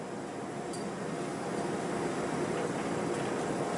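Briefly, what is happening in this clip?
Spray gun spraying wood finish (vinyl sealer or lacquer) in hissing passes.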